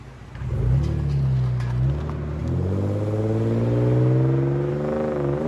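2004 Ford Mustang's 3.8-litre V6 through a true dual exhaust with Flowmaster Flow FX mufflers, accelerating away: the exhaust note comes in loudly about half a second in and climbs steadily in pitch, dips briefly near the end as it shifts up, then climbs again.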